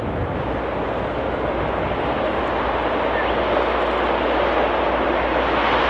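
V/Line N-class diesel locomotive hauling a passenger train as it approaches, a steady rumble growing gradually louder.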